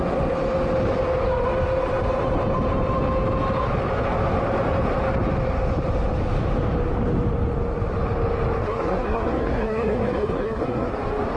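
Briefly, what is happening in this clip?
Rize Blade 2 e-bike riding along: steady wind and road noise with a whine from the bike that slowly drops in pitch.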